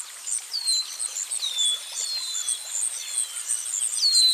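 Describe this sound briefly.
Outdoor nature ambience: songbirds giving short downward-sweeping chirps, often in quick pairs, over a fast, high, pulsing call and a steady trickle of running water.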